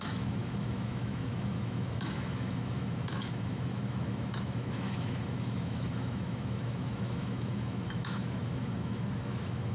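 Whole grapes being crushed with a wire potato masher in a skillet to release their juice: soft squishing, with about six sharp clinks of the metal masher against the pan, the loudest right at the start and about eight seconds in. A steady low hum runs underneath.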